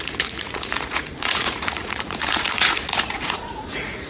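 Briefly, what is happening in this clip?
Glossy printed plastic blind-box wrapper crinkling and tearing as it is pulled open by hand.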